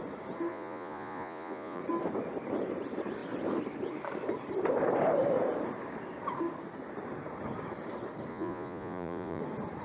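Electric Losi Promoto-MX RC motorcycles running around the dirt oval. One passes close about halfway in, the loudest moment, swelling and fading within about a second. Faint short notes recur every second or two.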